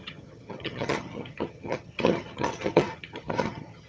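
Handling noise: an irregular scatter of light clicks, taps and rustles from things being moved about close to the microphone.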